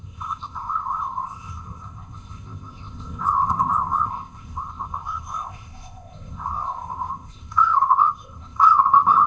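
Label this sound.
zebra dove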